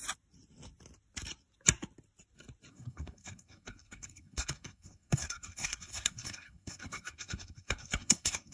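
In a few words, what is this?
rubbing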